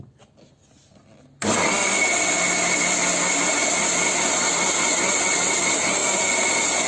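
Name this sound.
mixer grinder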